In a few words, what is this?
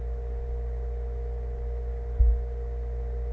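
electrical hum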